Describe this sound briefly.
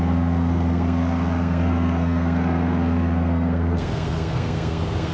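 Single-engine light aircraft's piston engine and propeller running at high power.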